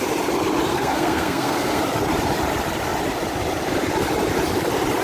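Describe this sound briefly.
Rough surf breaking on the shore, a steady rushing noise, with wind buffeting the microphone.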